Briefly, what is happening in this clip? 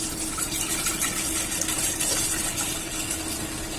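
Water pouring in a steady stream from a 5-litre plastic bottle into the stainless-steel tank of an ultrasonic cleaner, filling it with detergent solution.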